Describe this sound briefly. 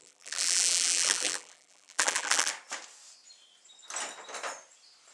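Power drill with a 3/16-inch bit boring a row of holes through a personal watercraft's hull, the first step in cutting a slot for a cleat's connector piece. It runs in several separate spells.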